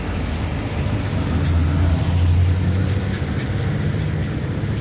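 Street traffic: vehicle engines running and passing, with a low engine rumble that swells about two to three seconds in.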